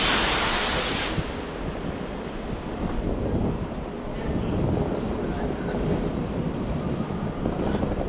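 Compressed air venting from a stationary passenger train's pneumatic system: a sharp hiss lasting about a second and a half just after the start, and a shorter hiss near the end, over a steady low station rumble.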